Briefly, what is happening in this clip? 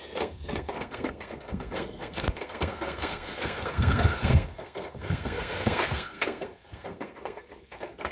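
Light rain pattering on a van's roof and windows.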